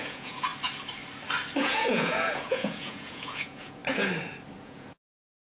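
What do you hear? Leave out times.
A group of young men laughing in several bursts.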